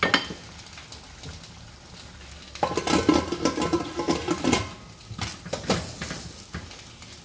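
Pressure cooker lid being set on the pot and turned into its lock: metal scraping and clanking, with a ringing clatter from about two and a half to four and a half seconds in and a few sharp clicks before and after.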